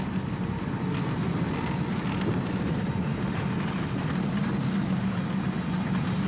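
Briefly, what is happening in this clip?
Fishing boat's motor running steadily at trolling speed: a low, even drone with a steady hiss of wind and water over it.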